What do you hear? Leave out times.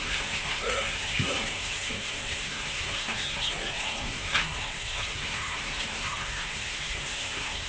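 Chickens clucking now and then over a faint steady hiss.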